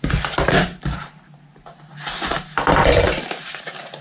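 A small cardboard box handled and opened on a wooden table: a few knocks and thuds, the loudest just under a second in, then a cluster of handling noises about three seconds in.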